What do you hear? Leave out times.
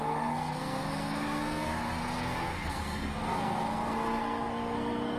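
Twin-turbo Nissan 300ZX engine pulling hard at full throttle, heard from inside the cabin: the note climbs steadily through each gear and drops back at several upshifts.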